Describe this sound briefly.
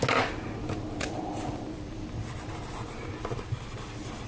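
Whiteboard markers and a small handheld whiteboard being handled.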